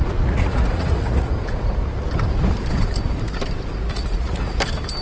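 A car driving slowly: a steady low rumble of engine and tyres, with scattered small rattles and knocks throughout.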